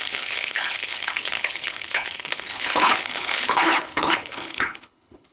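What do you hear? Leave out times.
A tempering of mustard seeds, cumin, chana dal, dried red chilli and fresh curry leaves sizzling and crackling in hot oil in a metal kadai, with a spoon stirring and scraping the pan.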